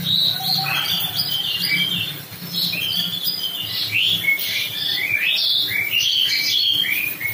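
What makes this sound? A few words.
chirps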